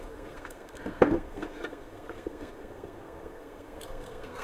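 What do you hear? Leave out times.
Handling noises: small clicks and knocks as an opened radio-control transmitter is set into a clamp for soldering.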